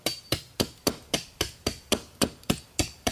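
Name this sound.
hatchet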